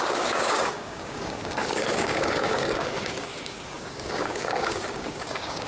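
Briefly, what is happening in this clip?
Water pouring onto potted plants in a few short spells.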